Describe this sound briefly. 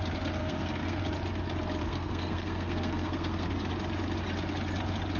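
A 640 tractor's diesel engine running steadily while pulling a multi-row maize planter through the field, with a fine, rapid rattling over the low engine drone.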